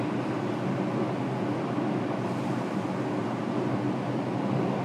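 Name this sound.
subway train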